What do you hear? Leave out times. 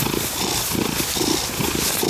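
Domestic cat purring steadily.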